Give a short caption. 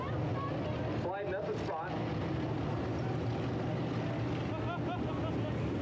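A field of IMCA Sport Modified dirt-track race cars running around the oval, their engines a loud, steady drone.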